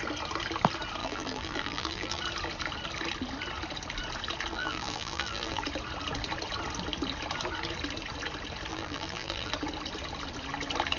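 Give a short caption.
Steady trickle of water from a pipe outlet falling into a garden pond.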